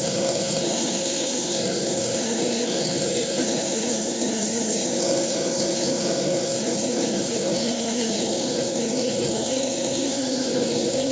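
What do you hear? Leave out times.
Compressed-air spray gun with a cup below it hissing steadily as it sprays the final coat of finish, the hiss swelling and easing a little as the gun moves. A steady machine hum runs underneath.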